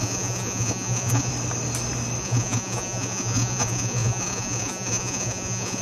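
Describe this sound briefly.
Steady high-pitched chorus of night insects, crickets among them, over a steady low hum.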